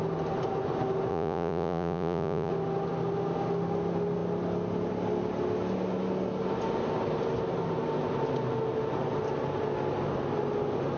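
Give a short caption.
A Ford Focus ST Mk2's turbocharged 2.5-litre five-cylinder engine heard from inside the cabin under track driving.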